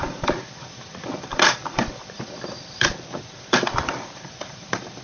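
A few sharp plastic clicks, the loudest about one and a half seconds in and two more near three and four seconds: eyeshadow compacts being handled and knocking together.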